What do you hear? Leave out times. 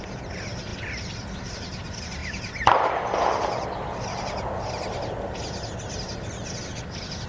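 Small birds chirping in the background, broken by three bouts of sudden loud noise.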